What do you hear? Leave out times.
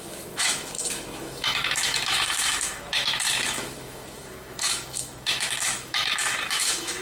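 Oware seeds clicking and rattling as they are picked up and dropped one by one into the hollow pits of a carved wooden board: a move being sown, in irregular clusters of sharp clicks.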